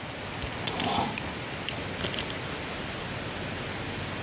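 Steady high-pitched drone of insects calling, with a few faint clicks and rustles in the first two seconds from hands handling a small freshly caught fish.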